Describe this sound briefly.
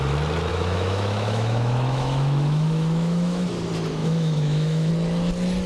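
A farm tractor's diesel engine revving up.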